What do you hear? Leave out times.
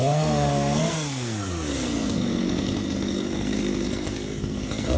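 Stihl MS 250 two-stroke chainsaw revved in repeated bursts.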